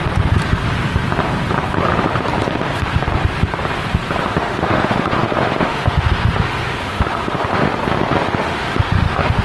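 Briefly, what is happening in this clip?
Fireworks display: a dense, continuous crackle of many small pops.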